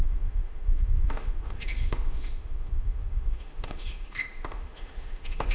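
Tennis rally on a hard court: racquets strike the ball several times, a second or two apart, with a brief shoe squeak in the middle.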